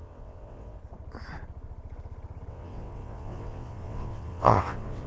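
Motorcycle engine running steadily, its even low pulse heard from the bike itself under light wind and gravel noise. A man gives a short "ah" near the end.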